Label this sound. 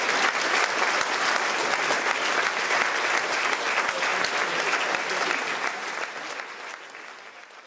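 applause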